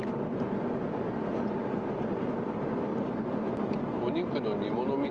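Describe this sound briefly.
Steady cabin roar of an Airbus A350-900 airliner in flight, with a few light clicks of a fork on tableware.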